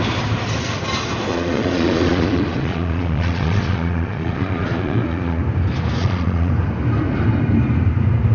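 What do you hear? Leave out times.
CSX double-stack container train passing at close range: a steady rumble of steel wheels on the rails, with clickety-clack as the wheels of the container well cars roll by, swelling and easing in waves as the cars go past.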